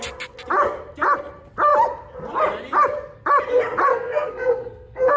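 German Shepherd barking over and over, about two barks a second, with a steady whining tone between the barks.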